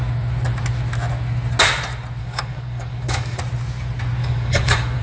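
Plastic clips of a Toshiba 17.3-inch laptop's bottom cover snapping loose one after another as the cover is pried off. There are several sharp clicks, and one loud snap about one and a half seconds in, over a steady low hum.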